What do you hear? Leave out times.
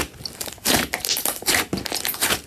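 Hands squishing, pressing and stretching a large mass of fluffy slime with foam beads mixed in, giving irregular crackling clicks in busy spells.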